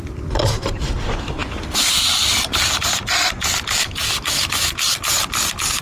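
Hand trigger spray bottle pumped rapidly, spraying degreaser onto a small engine: a short hiss of spray, then quick squirts about four a second. A thump about half a second in.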